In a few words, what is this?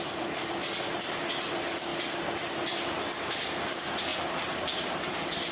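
toy cement mixer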